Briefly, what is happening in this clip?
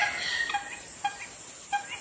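Helmeted guineafowl giving faint, short repeated calls.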